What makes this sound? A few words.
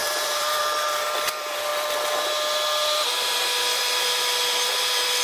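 track loader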